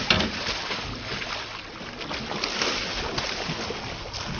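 Water splashing and churning as a hooked fish thrashes at the surface against the hull, with wind buffeting the microphone.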